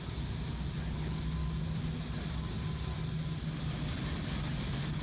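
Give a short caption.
Steady low hum of airport terminal background noise at a people-mover station.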